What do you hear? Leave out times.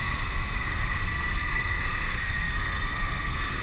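KTM 1090 Adventure motorcycle's V-twin engine running at speed, with steady low rushing noise.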